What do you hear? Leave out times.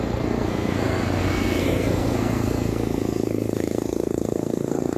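Road noise heard from a moving bicycle: wind and tyre rumble on concrete, mixed with motorcycles and cars running along the road.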